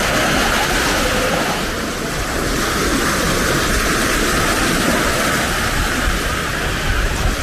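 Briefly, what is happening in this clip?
Surf washing onto the beach as a steady rushing wash that swells and eases, with wind buffeting the microphone.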